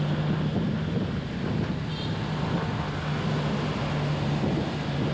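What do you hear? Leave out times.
Steady city traffic heard from a moving car.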